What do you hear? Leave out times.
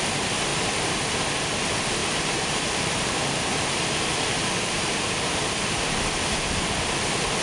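Waterfall plunging down a rock face into a pool: a steady, unbroken rush of falling water.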